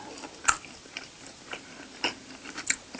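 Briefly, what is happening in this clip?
Close-miked mouth sounds of a person chewing raw honeycomb: many irregular wet, sticky smacks and clicks as the wax comb and honey are worked in the mouth.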